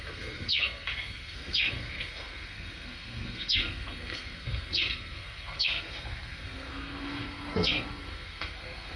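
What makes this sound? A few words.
bird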